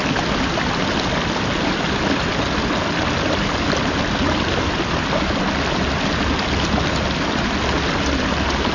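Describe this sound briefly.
Steady rush of flowing water, even and unbroken.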